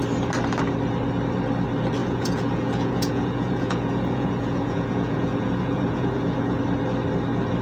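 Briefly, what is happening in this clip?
Steady hum of a bathroom ventilation fan.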